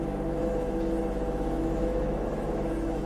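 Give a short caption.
Kubota U35-4 mini excavator's diesel engine running steadily, with a constant hum, as the hydraulic boom swings the bucket through the debris.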